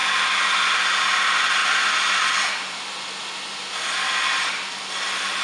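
Belt grinder running with a steady hum while the rim of a hand-forged nail's head is pressed against the abrasive belt to round it off. One rasping grind lasts about three seconds, then two shorter grinds follow.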